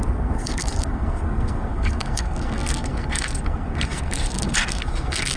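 Toystar Spy Revolver airsoft BB pistol being worked by hand at the hammer: a run of sharp plastic clicks and short rattling, ratchet-like clusters, the loudest about a second in and again near the end.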